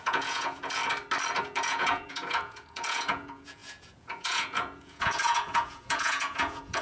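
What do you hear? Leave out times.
Hand socket ratchet clicking in repeated quick runs, with short pauses between them, as the nuts on a U-bolt exhaust clamp are tightened down.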